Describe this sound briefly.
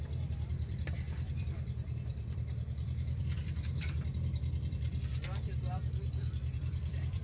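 A vehicle engine idling steadily, a low even hum.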